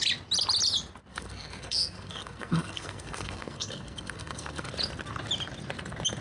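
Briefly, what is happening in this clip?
A crowd of young caged lovebirds chirping and chattering: many short, high-pitched calls overlapping in busy flurries that swell and ease off.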